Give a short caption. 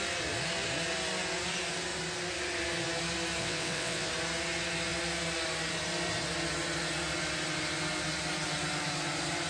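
Gasoline chainsaw running and cutting through a large log, its engine pitch dipping and rising as the chain bites into the wood.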